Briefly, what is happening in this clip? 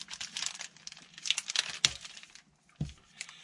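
Clear plastic packaging crinkling and tearing as it is cut and pulled off a metal pannier rack, in irregular bursts.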